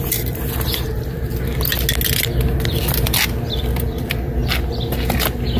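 Hinged plastic weatherproof cover of an outdoor GFCI outlet box being flipped open and handled, giving scattered plastic clicks and snaps, with one sharp snap about halfway through, over a steady low hum.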